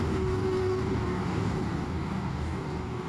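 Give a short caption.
Heavy diesel lorries driving slowly past on a wet road.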